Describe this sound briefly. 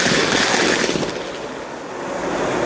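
Lionel Legacy Acela model passenger train speeding past close by.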